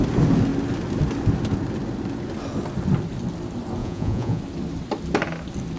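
Steady rain with a low rumble of thunder, and a couple of sharp clicks about five seconds in.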